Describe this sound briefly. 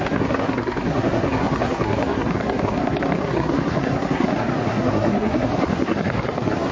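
Japan Ground Self-Defense Force helicopters running, a steady, loud rotor chop with turbine noise that holds at an even level without let-up.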